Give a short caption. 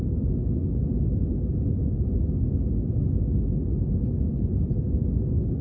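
Airbus A320 cabin noise during the climb: a steady, loud low rumble of engines and airflow, with a faint steady hum over it.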